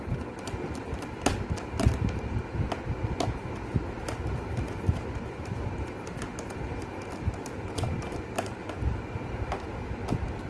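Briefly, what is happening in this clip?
Small screwdriver working the screws out of a laptop's plastic base panel: irregular light clicks and ticks of the bit and screws against the plastic case.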